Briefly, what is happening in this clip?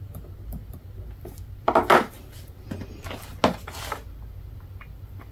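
Small items being handled and set down on a desk.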